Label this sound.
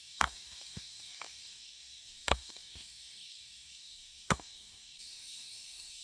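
stones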